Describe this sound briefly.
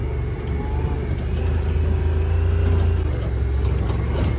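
Side-by-side utility vehicle running steadily as it drives across a rough pasture, its engine a continuous low drone, with scattered knocks and rattles from the ride.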